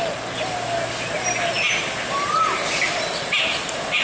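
Birds chirping and calling: short sharp chirps every second or so, and a call that rises and then drops once, about halfway through, over a faint steady outdoor hiss.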